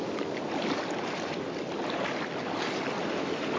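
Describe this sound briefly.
Ocean surf washing and breaking in the shallows close around the microphone, a steady rushing hiss of foaming water.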